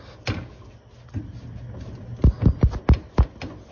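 Hands working a spin-on oil filter loose, giving a few sharp metallic knocks and taps. Most come in a quick run of four or five about two and a half to three and a half seconds in.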